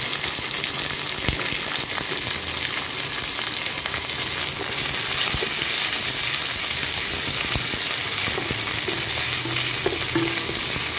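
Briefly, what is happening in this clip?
Shallots, garlic cloves and green chillies sizzling in hot oil in a non-stick kadai.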